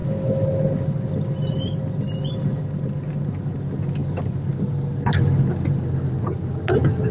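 Steady low engine and road hum heard from inside a moving car's cabin, with a few sharp clicks: one just after the start, then two about a second and a half apart near the end. A few faint high chirps come about one and a half seconds in.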